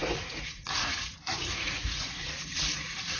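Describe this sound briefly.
Wooden spoon stirring soaked glutinous rice, grains and beans in water in an electric pressure cooker's inner pot.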